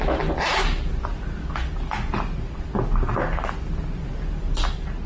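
Plastic lemper mould being handled and shifted on a silicone mat: a louder rustling scrape about half a second in, then a few scattered light clicks and scrapes of plastic.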